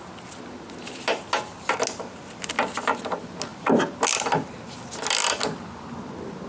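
Metal tool clicks as a spark plug socket goes onto a freshly threaded spark plug in a lawn mower engine, then a socket wrench's ratchet clicking in two short runs, about four and five and a half seconds in, as the plug is snugged down.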